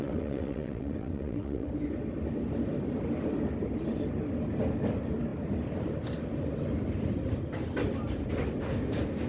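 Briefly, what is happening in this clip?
Passenger train running at speed across a river bridge: the steady rumble of wheels on the rails, with occasional sharp clicks.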